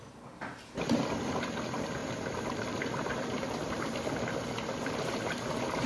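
Pot of nam ngiao broth bubbling steadily on the boil from about half a second in, with a metal ladle clinking once against the pot as it starts and a few faint ticks of the ladle after.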